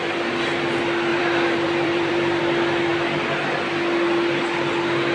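A steady mechanical hum with one constant mid-pitched drone, unchanging throughout.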